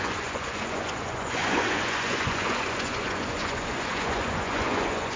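Steady loud wind noise rushing over the microphone, with no distinct events.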